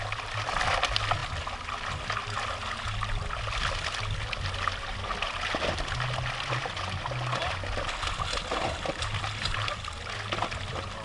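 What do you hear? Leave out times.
Water splashing and trickling as tambaqui thrash in a seine net drawn tight in shallow pond water, a continual run of small splashes.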